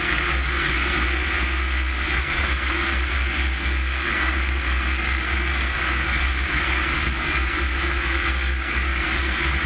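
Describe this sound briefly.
Steady, unbroken drone of a small propeller airplane's engine in level flight, mixed with rushing airflow.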